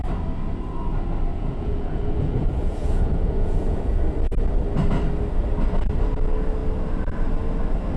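Hokuso Railway 7500-series electric train running along the line, heard from just behind the cab: a heavy, steady rumble of wheels on rail with a faint steady whine, and a few sharp clicks.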